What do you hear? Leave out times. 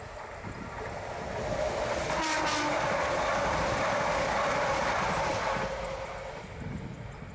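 Renfe Cercanías Civia electric commuter train passing at speed.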